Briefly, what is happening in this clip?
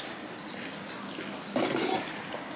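Close-up eating sounds: wet smacking and chewing of rice and curry eaten by hand, with scattered sharp clicks of fingers and a spoon against steel plates.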